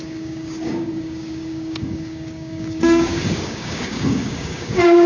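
Steady pitched hum from the docked ferry's machinery. About three and five seconds in come two short, louder pitched blasts; the second is the loudest sound.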